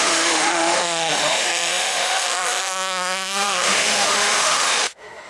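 Rally car's engine held at high revs, its pitch wavering up and down through the corner over a hiss of tyres on loose gravel, cutting off abruptly about five seconds in.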